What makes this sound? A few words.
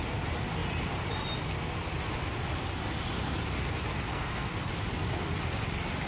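auto-rickshaw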